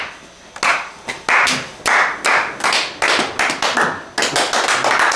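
Hand clapping in a small room. It starts as slow single claps that quicken, and about four and a half seconds in more hands join in, so it becomes a few people's overlapping applause.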